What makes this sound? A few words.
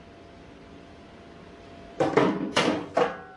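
handling noise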